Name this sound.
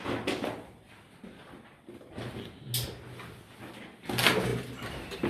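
footsteps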